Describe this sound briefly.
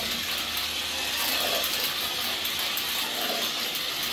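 Small battery-powered electric motor and gearbox of an Adventure Force mini RC truck whirring as it drives across a hard floor.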